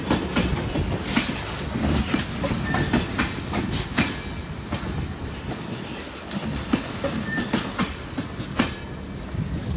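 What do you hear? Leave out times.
Passenger coaches of the Deccan Queen rolling past close by, their wheels clicking over rail joints.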